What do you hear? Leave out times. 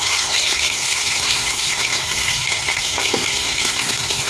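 Banana-blossom and minced-pork fritters frying in hot oil in a pan: a steady crackling sizzle.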